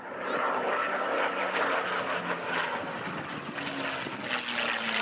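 P-51D Mustang's Packard Merlin V-12 engine and propeller running loud as the fighter flies close overhead, swelling about half a second in, with the engine note dropping in pitch around the middle as it passes.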